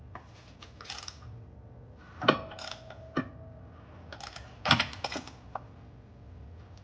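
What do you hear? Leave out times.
Small steel hardware and tools clinking and tapping as torque-converter bolts and washers are handled and started into the flex plate. The taps are scattered.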